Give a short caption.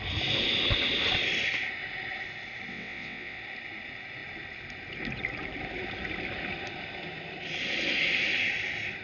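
Scuba regulator breathing heard from a camera housing underwater.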